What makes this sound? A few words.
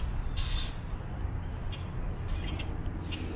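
blackbird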